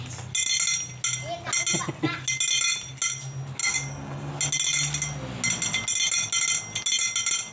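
Homemade noisemaker windmill made from scrap: as the fan-blade propeller turns the shaft, metal hooks strike aluminium antenna tubes, giving runs of rapid ringing metallic clinks, gamelan-like and very noisy. The clinking starts about half a second in and comes in bursts with short gaps.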